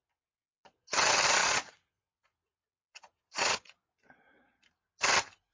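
Cordless power driver tightening screws into a wooden post: one longer run of under a second, then two short bursts a couple of seconds apart.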